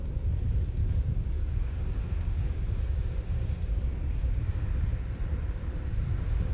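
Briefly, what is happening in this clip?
Wind rumbling on the camera microphone while riding, as a car approaches in the oncoming lane.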